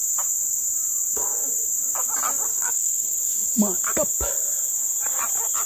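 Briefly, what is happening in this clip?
Steady high-pitched chorus of forest insects, a continuous shrill drone, with a few soft clicks and knocks scattered through it.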